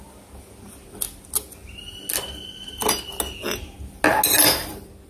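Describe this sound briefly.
Small metal parts clinking and tapping at the needle plate of an industrial single-needle sewing machine as its screws and the plate are taken off with a screwdriver and pliers.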